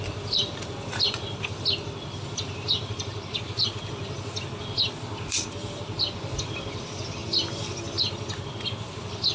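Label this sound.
bird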